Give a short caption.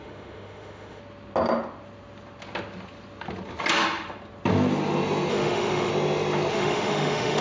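Bosch stand mixer: a few knocks and a sharp click as the mixer head is handled.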